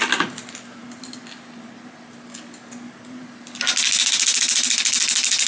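Strike King KVD 1.5 squarebill crankbait, rattling version, shaken near the microphone: its internal rattles clatter in a fast, even stream of clicks starting about four seconds in, after a few faint handling clicks. It is a deep rattle, close to a one-knocker, not the high-pitched sound of the hard-knock version.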